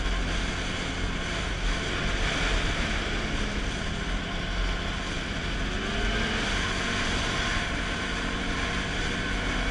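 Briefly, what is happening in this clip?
Snowmobile engine running at a steady cruise under a rushing haze of wind noise on the microphone.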